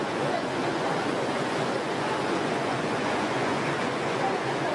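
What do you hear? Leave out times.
Mountain-stream waterfall: a steady rush of water cascading down over rocks.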